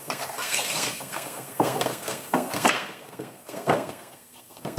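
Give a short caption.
Cordless drill pre-drilling screw holes through a small switch panel into the side of a boat, running in repeated bursts.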